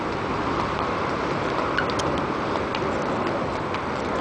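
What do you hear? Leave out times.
Steady city street noise with traffic, broken by occasional sharp ticks of footsteps on the stone pavement.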